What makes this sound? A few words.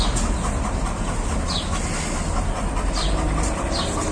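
bird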